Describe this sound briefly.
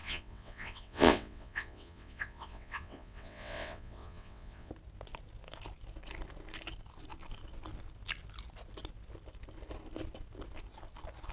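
Close-miked eating.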